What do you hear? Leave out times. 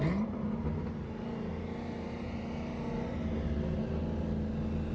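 Engine and tyre noise heard inside the cabin of an EcoBoost Ford Mustang driving at steady speed, a constant drone.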